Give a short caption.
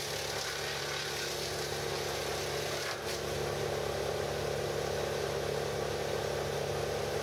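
Vermeer BC1000XL brush chipper running steadily at working speed while branches are fed through, its engine droning under a loud hiss of wood being chipped and blown out the discharge chute.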